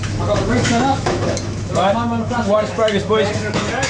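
Busy restaurant kitchen during plating: a metal spoon clinking against a small saucepan and china plates in a few sharp clicks, over a steady sizzle from the stoves and background voices of the cooks.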